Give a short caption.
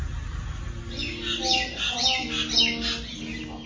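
Parrot calling.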